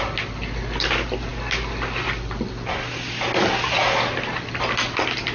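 Plastic candy bag crinkling and crackling in the hands as a gummy is taken out, in short irregular crackles, with one sharper click about three and a half seconds in.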